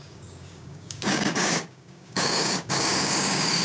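Electric food chopper's motor and blades running in pulses, coarsely chopping onion, garlic, ginger and green chillies. It starts about a second in with two short bursts, then makes a longer run near the end.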